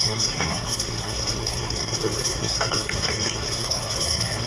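A plastic ladle lightly clinking against a plastic bottle while a jelly-and-milk drink is poured in: one faint click just under half a second in and a quick cluster of small clicks around two and a half seconds in, over a steady low hum.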